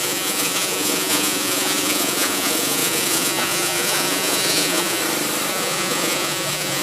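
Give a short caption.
Steady outdoor background hum, like a distant engine, with a thin high whine above it. No distinct event stands out.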